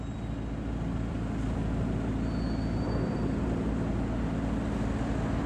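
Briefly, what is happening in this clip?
Maserati GranTurismo S's 4.7-litre V8 idling.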